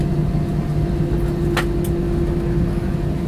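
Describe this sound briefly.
Jet airliner cabin noise on the landing rollout, with the wing spoilers raised: a steady low rumble of engines and wheels on the runway under a constant hum.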